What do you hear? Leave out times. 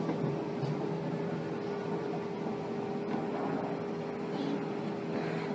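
Gannomat Index 130 Logic CNC drilling and dowel insertion machine running with a steady hum.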